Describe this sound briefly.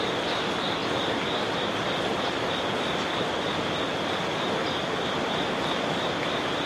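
A steady insect chorus: a continuous, evenly pulsing high trill over a constant background hiss.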